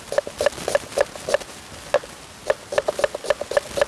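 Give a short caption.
Chef's knife chopping onion on a plastic cutting board.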